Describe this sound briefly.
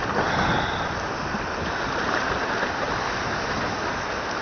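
Wind buffeting the camera microphone, over choppy sea washing against the shoreline rocks.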